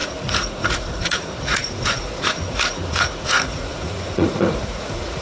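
Pepper mill being twisted over the pot: a run of about ten even, ratchet-like clicks, two or three a second. Then two sharper knocks, close together, about four seconds in.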